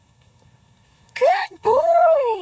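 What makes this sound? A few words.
dog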